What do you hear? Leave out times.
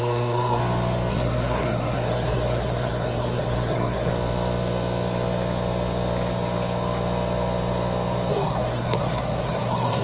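Aquarium pump humming steadily, with water bubbling in the tank.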